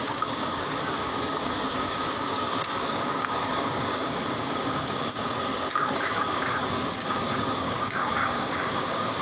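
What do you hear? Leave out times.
Steady roar of a gas burner under a steel karahi, with prawns in masala sizzling as a ladle stirs them.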